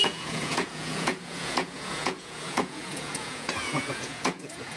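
Large fish knife chopping a mahi-mahi into steaks on a round wooden chopping block, a sharp knock on the wood about twice a second. A short vehicle horn toot right at the start.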